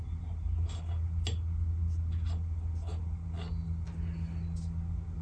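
A small brass block being turned over and set down on a hard worktop, with light knocks and scrapes. A steady low hum sounds underneath.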